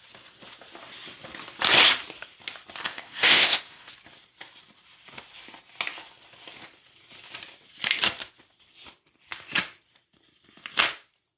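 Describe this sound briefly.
Newspaper and printed paper sheets being torn by hand.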